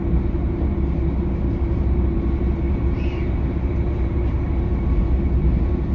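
Cabin sound of a JR Hokkaido KiHa 201 series diesel railcar rolling slowly into a station: a steady low rumble with a constant hum. A short high squeak comes about two and a half seconds in.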